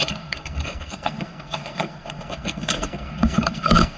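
Bolts being fitted by hand through a short-shifter alignment plate: scattered light metal clicks and taps, with two louder knocks near the end.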